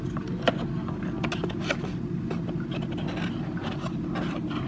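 Small cardboard drawer of a tea advent calendar and a tea sachet being handled: a string of light clicks, taps and rustles as the drawer is pushed shut, over a steady low hum.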